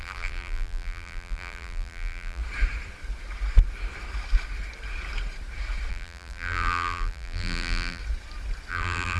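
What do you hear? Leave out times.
Muffled handling rumble of a body-worn camera as its wearer moves over a rocky, muddy bank.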